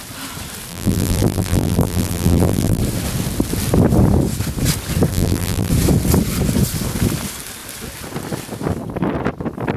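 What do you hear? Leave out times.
Wind buffeting the camera microphone in a blizzard.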